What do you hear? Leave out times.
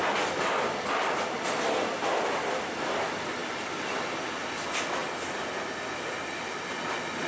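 Intermodal freight train of container and tank-container wagons rolling past at speed.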